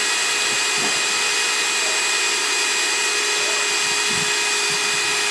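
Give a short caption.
Stand-mounted electric diamond core drill running steadily under load as it bores a core out of a concrete specimen, a continuous high whine.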